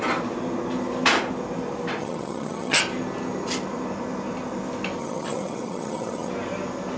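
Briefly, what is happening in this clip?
Steady machinery drone in a submarine's diesel engine room: a continuous hum holding the same pitch throughout, like diesel engines running. A few sharp clicks and brief faint voices sound over it.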